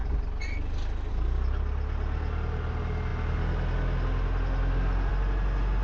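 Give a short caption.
Tractor engine running, heard from inside the cab.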